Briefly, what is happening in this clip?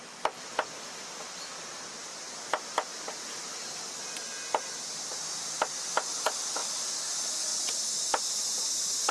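Knife striking a cutting board as fruit is cut, in irregular sharp knocks, sometimes two or three close together, over a steady high-pitched hiss.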